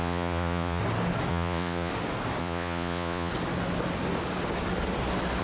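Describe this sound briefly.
Steady rain-like hiss of a mass of marathon runners passing on the street, many footsteps and crowd noise blended together.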